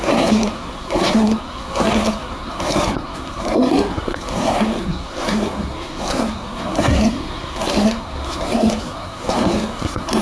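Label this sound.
hand milking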